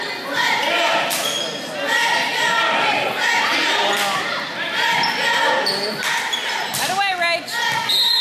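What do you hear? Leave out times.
Basketball bouncing on a gym's hardwood floor during play, with shouts and calls from players and spectators throughout.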